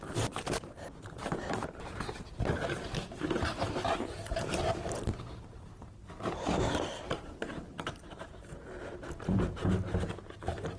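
Clear plastic shrink-wrap being torn and peeled off a small cardboard product box, crinkling and crackling in irregular bursts, followed by the cardboard lid and an inner cardboard tray rubbing and tapping as the box is opened.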